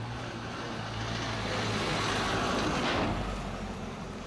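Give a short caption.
A motor vehicle engine running nearby with a steady low hum.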